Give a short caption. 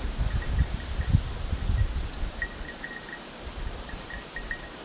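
Small bell on a hunting dog's collar tinkling irregularly as the Brittany spaniel runs through the grass, over low wind rumble and thumps on the microphone.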